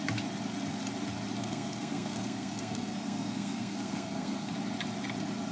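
Vegetable pakoras deep-frying in hot oil: a faint, steady sizzle over a low, constant hum, with a few faint ticks scattered through.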